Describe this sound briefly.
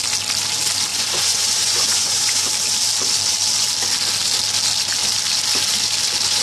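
Beef burger patties sizzling in hot oil in a non-stick frying pan.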